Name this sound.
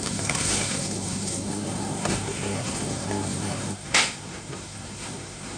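knife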